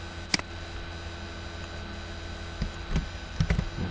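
Scattered clicks from a computer mouse and keyboard: one sharp click about half a second in, then a quick run of smaller clicks past the middle, over a steady electrical hum.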